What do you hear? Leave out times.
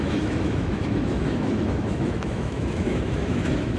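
Freight train cars rolling past close by: a loud, steady rumble of steel wheels on the rails, with a few brief faint squeals from the wheels.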